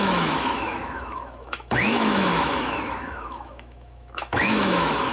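Electric stand mixer with a dough hook pulsed three times, each short burst of motor starting abruptly and then winding down with a falling pitch, mixing yeast into a wet flour sponge for bread dough.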